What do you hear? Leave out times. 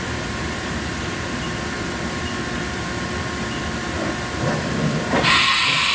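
Haas VF-9 CNC vertical machining center running with a steady mechanical hum.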